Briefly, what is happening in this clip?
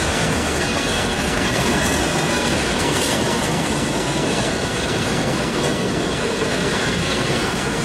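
Freight train's open-top cars rolling past: a steady, loud rumble of steel wheels on rail, with a faint high ringing above it.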